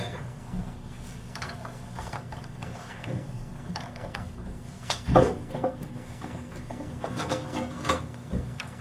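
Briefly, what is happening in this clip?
Irregular clicks, taps and scrapes of hard plastic and metal as a toilet tank's plastic fill valve fittings are handled and worked on with a wrench under the tank.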